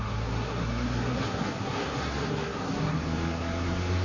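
Tractor diesel engine running steadily under way, heard from inside the cab as a loud low drone, its pitch shifting slightly partway through.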